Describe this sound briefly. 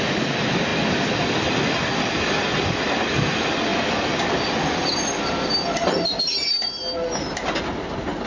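Passenger train running, heard from an open carriage window: a steady rumble and clatter of wheels on the rails as it runs close past another train on the next track.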